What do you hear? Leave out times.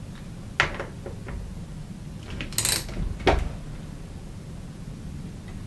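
Small metal tool and V-brake hardware clinking while a bicycle brake pad is held and tightened down: a few separate clicks.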